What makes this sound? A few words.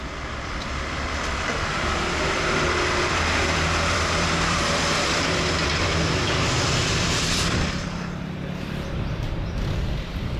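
mountain bike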